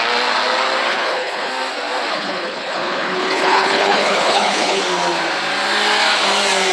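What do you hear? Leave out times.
Rallycross car engine revving hard, its pitch climbing and dropping again and again as the car is driven around the track.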